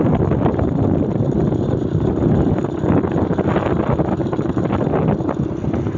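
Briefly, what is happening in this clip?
Wind buffeting the microphone over the steady running noise of a moving vehicle.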